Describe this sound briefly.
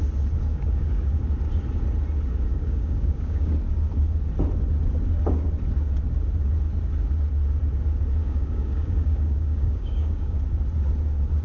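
A vehicle driving slowly, its engine and tyres giving a steady low rumble that holds the same level throughout.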